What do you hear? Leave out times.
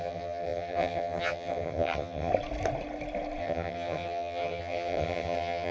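Underwater pool sound picked up by a submerged camera: a steady muffled water rush with scattered sharp clicks and knocks.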